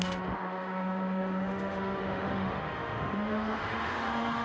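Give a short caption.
Steady rushing noise of storm wind mixed with engine noise.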